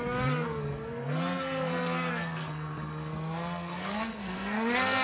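Snowmobile engine revving up and down as it ploughs through deep powder, its pitch rising and falling repeatedly and climbing high near the end.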